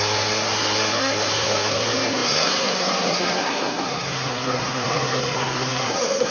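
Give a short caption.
Turbocharged diesel engine of an International farm tractor pulling a weight-transfer sled at full throttle, its pitch slowly falling as it lugs down under the growing load.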